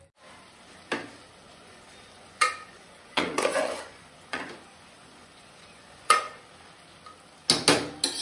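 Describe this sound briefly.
A metal ladle clinking and scraping against metal cooking pots as par-cooked basmati rice is scooped up and dropped onto chicken for a dum biryani.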